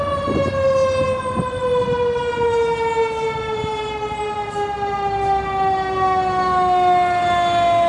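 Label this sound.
siren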